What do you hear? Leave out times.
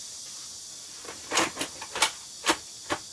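Plastic cassette tape cases clicking and clacking against each other and the shelves as they are handled and stacked, in scattered clusters of sharp clicks, over a steady high hiss.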